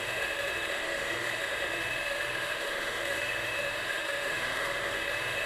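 Longarm quilting machine running steadily while stitching free-motion: a constant motor hum with a fast, even needle rhythm.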